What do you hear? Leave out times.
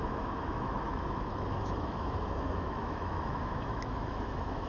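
Steady city traffic noise heard from a bicycle.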